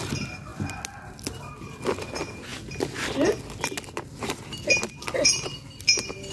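Brazilian spinach stems snapping and leaves rustling as they are picked by hand, with many sharp clicks. Short farm-animal calls sound a few times, and repeated high chirps come in the second half.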